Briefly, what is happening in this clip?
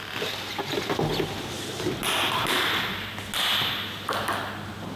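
Celluloid-type table tennis ball struck back and forth in a rally: sharp, separate clicks of the ball on the rubbered bats and the table.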